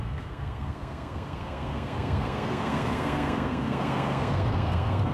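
A road vehicle passing over a low rumble, its noise building to a peak in the middle and cut off suddenly near the end.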